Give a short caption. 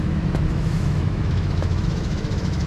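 Steady low rumble of road traffic.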